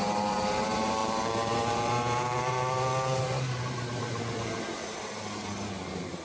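X-Pro 50cc two-stroke mini pit bike engine revving up under throttle, its pitch climbing for about three and a half seconds. Then the throttle comes off and it falls back to a lower, quieter running note.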